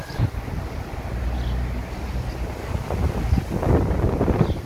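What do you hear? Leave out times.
Outdoor street ambience: wind buffeting the microphone over a steady low rumble.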